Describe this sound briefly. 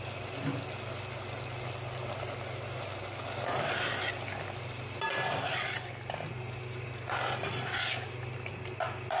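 A spoon stirring and scraping vegetables around a frying pan in a run of short strokes, with the vegetables sizzling, over a steady low hum.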